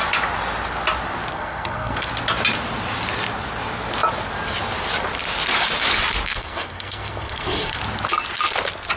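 Scattered light metallic clicks and knocks as the metal handle tube of an off-road floor jack is handled and fitted during assembly, with a rustling scrape about five and a half seconds in.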